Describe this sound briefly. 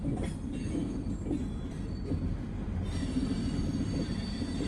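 Freight train tank cars rolling past, with a steady low rumble and clatter of steel wheels on rail.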